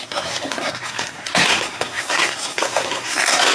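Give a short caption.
A small cardboard blind box being opened by hand, with clicks and scrapes of the flaps and card.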